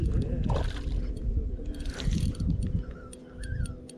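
Fishing reel clicking as a hooked trout is played in, with low rumble of handling noise; the ticks start about halfway through and come faster toward the end.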